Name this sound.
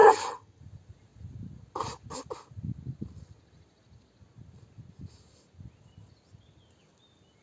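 sneeze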